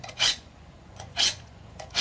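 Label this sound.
file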